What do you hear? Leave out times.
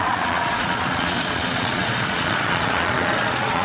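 Union Pacific Challenger 4-6-6-4 steam locomotive rolling by with its train on an elevated line, mixed with steady road noise, heard from a moving car.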